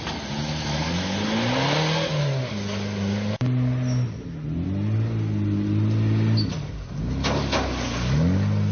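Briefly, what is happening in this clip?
Off-road 4x4 engines revving hard, the pitch climbing and dropping again and again under repeated throttle.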